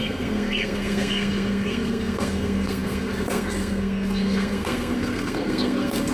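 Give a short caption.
Tennis ball struck back and forth by racquets in a rally.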